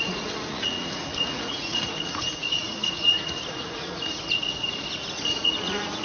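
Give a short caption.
Bees buzzing at their nest in a hollow tree trunk, a faint shifting hum with individual bees flying close past in short gliding tones. A thin steady high-pitched tone runs behind it, broken now and then.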